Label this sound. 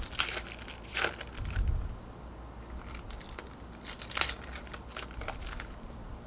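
card pack wrapper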